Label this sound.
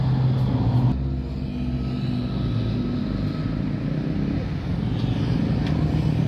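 traffic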